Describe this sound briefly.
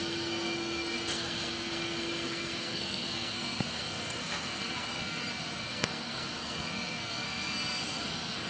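Window-cleaning robot's suction fan running with a steady whine over a whooshing hum while the robot holds itself to the glass.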